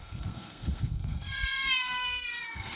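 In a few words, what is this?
goat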